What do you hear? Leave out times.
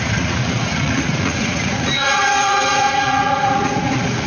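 A passenger train of stainless-steel coaches hauled by a CC206 diesel-electric locomotive passes close by, with a steady rumble of wheels on rail.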